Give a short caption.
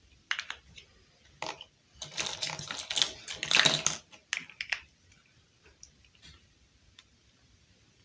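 Small hard-plastic dollhouse furniture pieces clicking and clattering as they are handled, in about five bursts of quick clicks with quiet pauses between them.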